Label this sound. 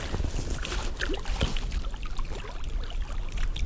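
wind and water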